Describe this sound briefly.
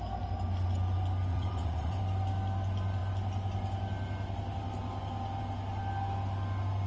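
Train running with a deep, steady engine drone.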